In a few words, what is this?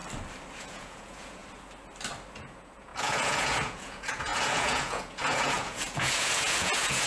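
sewing machine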